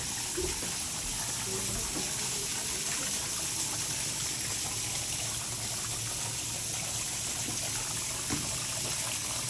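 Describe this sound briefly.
Water from a garden hose running into a hot tub, a steady splashing hiss.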